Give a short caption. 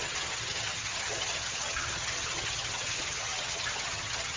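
Water running steadily from a small artificial waterfall into a rock pool, an even rushing hiss with no breaks.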